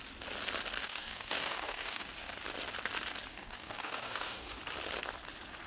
Noordwijk, Nederlands - Walking on shells
Walking on shells. It's an accumulation of Solen.
Noordwijk, Netherlands, 30 March 2019, 12:30